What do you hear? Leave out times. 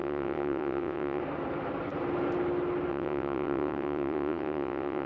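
Diesel engine of a Sri Lanka Railway S8 DMU power car running steadily, heard up close in the engine compartment.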